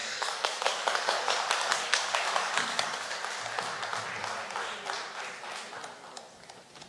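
Audience applauding: dense clapping that breaks in suddenly, then slowly thins and dies away.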